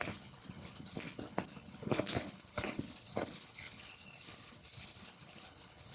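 Crickets chirping steadily in a fast, even pulse. Over them come a run of short, faint knocks and crunches in the first half, the loudest about two seconds in, then only the crickets.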